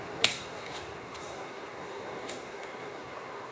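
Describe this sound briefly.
Thin aluminium strips cut from a drink can clicking and crinkling as they are handled and bent into shape.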